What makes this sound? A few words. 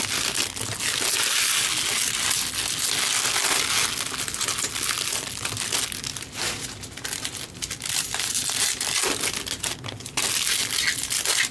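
card pack wrapper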